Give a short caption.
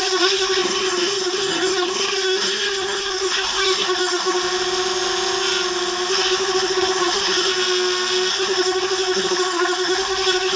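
Walkera Runner 250 racing quadcopter's four brushless motors and propellers whining steadily, the pitch wavering and bending up and down as the throttle changes.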